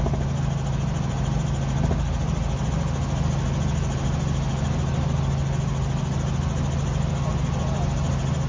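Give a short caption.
Light helicopter in flight heard from inside the cabin.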